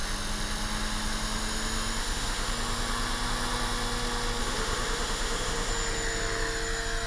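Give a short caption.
Electric RC helicopter's brushless motor and rotor spooling up, a whine that rises slowly in pitch.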